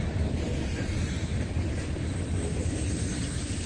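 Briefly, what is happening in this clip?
Freight cars of a long mixed train rolling past: a loud, steady rumble of steel wheels on rail with clatter over the joints, swelling and easing as cars go by, and a thin wheel squeal now and then.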